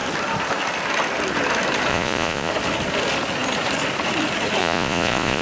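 Strong wind blowing, a steady rushing noise.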